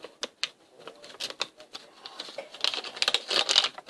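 Zomlings blind-bag packet of thin foil and plastic being torn and crinkled open by hand: a string of short crackles, sparse at first and coming thick and fast for the last couple of seconds.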